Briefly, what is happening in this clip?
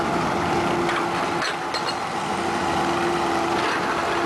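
Diesel engine of a Case 450CT compact track loader running under load.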